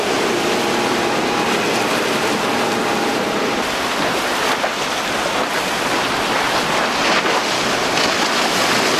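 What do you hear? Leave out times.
Outboard engines of center-console boats running at speed, mixed with water spray and waves and wind rushing over the microphone.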